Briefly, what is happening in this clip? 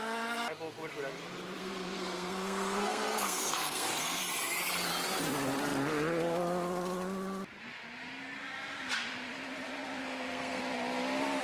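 Small rally cars, a Ford Fiesta and a Peugeot 208 among them, driven hard one after another on a loose gravel stage. The engines rev high and drop again and again as the drivers shift and brake into the corner, with gravel and stones spraying under the tyres. The sound changes abruptly several times as one car gives way to the next.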